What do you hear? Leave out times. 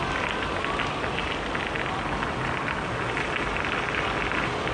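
Steady outdoor harbour ambience.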